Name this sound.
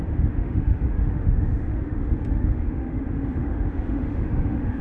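jet airliner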